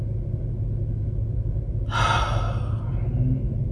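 A woman sighs once, a long breathy exhale about two seconds in that fades away. Under it runs the steady low rumble of a car cabin on the move.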